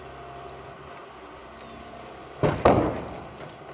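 John Deere excavator's diesel engine running steadily, then about two and a half seconds in a loud crash and crumbling rattle of concrete as the silo wall is struck and cracks apart, dying away over about a second.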